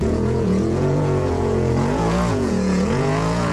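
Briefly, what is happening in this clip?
Off-road side-by-side and rock buggy engines revving up and down over and over under load as they climb rocky ledges and dirt trails, in several short clips cut together.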